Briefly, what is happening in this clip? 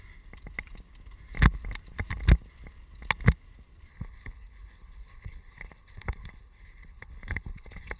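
Mountain bike rolling fast over rocky dirt singletrack: a steady low rumble of tyres on stones and wind on the camera, broken by frequent sharp knocks and rattles as the bike hits rocks.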